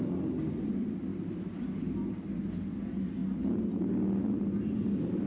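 Steady, loud rumble of wind buffeting the camera's microphone while walking.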